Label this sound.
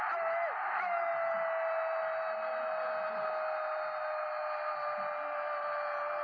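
commentator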